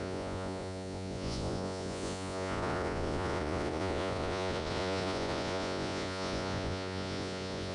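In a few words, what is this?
ocean waves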